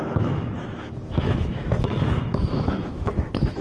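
A basketball bouncing on a hardwood gym floor: about half a dozen sharp, irregularly spaced thuds echoing in a large hall.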